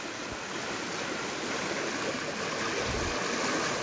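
Small irrigation channel running full and fast after heavy rain: a steady rush of flowing water.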